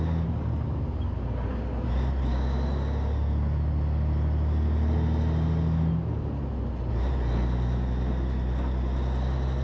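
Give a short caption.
Peterbilt 362 cabover's Caterpillar 3406B diesel pulling a lowboy trailer at low speed, its engine note dropping and climbing again several times through gear changes.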